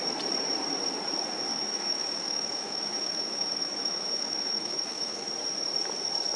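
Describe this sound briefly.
Night insects trilling steadily in one high, unbroken note.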